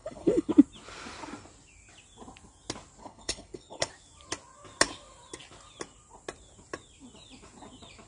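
A green tender coconut's husk being chopped with a blade held in the hand: a string of sharp chops at irregular intervals, roughly one every half second to second. Chickens cluck in between.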